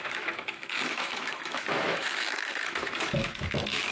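Thin clear plastic mold halves crinkling and crackling as they are handled and pressed together, with a few soft knocks near the end.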